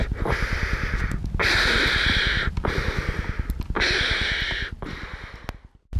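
Heavy breathing of a hiker out of breath from climbing in snow at altitude, close to the microphone: three long breaths about two seconds apart, each starting strong and fading, then a weaker one near the end.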